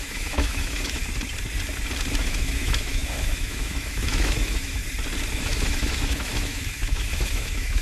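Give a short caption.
Mountain bike riding fast down dirt singletrack, heard from a camera mounted on the rider: wind rumbling on the microphone over tyre noise on dirt and roots. Frequent knocks and rattles come from the bike over bumps.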